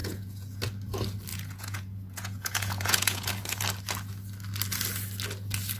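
Clear plastic packaging sleeve crinkling and rustling as a plastic stencil is handled and slid out of it, in irregular bursts that get busier in the second half.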